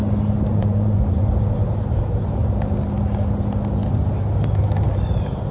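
Steady low mechanical hum with a rumbling undertone, like a running motor or idling engine, with a few faint ticks over it.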